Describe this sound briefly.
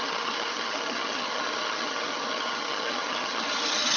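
Small tile saw's diamond wheel spinning with a steady motor hum, grinding the carbide teeth of a table saw blade to sharpen them.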